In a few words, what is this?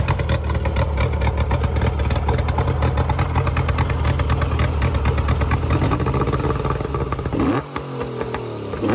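outboard motor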